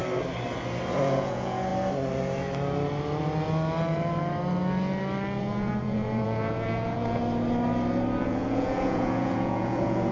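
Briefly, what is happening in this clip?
Several race car engines running hard at once, their notes overlapping and repeatedly rising under acceleration and falling on lifts and gear changes as the cars lap the circuit.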